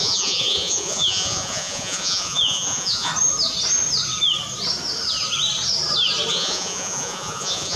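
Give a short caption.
Several small birds chirping busily, a dense run of quick overlapping notes that slide down in pitch.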